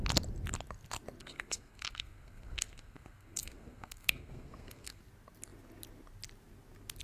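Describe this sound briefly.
Close-miked wet mouth sounds.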